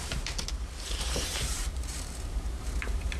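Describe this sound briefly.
Handling noise from gloved hands working on an opened vintage hair clipper's plastic housing and power cord: irregular clicks, taps and rustles, over a steady low hum.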